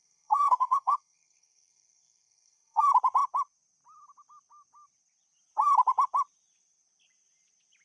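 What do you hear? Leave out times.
Zebra dove (perkutut) cooing.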